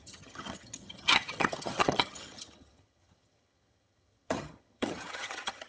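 Footsteps crunching and cracking through crusted snow on a steep path, stopping about two and a half seconds in. After a short quiet there is a sharp knock, then another second or so of crunching.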